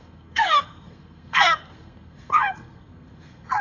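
Two-month-old African grey parrot chick giving short food-begging calls while being hand-fed from a syringe: four calls, each falling in pitch, about one a second.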